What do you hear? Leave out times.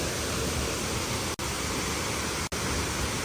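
Waterfall in heavy flow: a loud, steady roar of falling and rushing water, broken by a few momentary dropouts.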